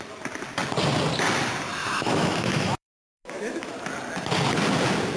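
A futsal ball being kicked and bouncing on a wooden sports-hall floor, its sharp knocks echoing in the large hall over a dense, noisy background. The sound cuts out at the start and again about two and a half seconds in.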